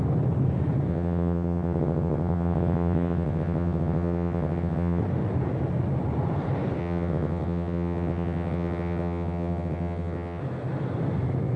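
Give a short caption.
Lava fountains erupting from a lava lake: a steady, deep rushing noise.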